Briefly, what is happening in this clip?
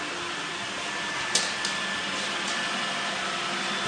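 Robot vacuum cleaner running with a steady whir of its motor and brushes.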